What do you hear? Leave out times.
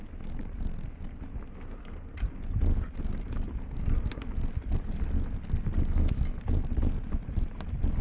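Wind buffeting the microphone and a low rumble from a mountain bike rolling over a rough dirt trail, with scattered clicks and rattles from the bike.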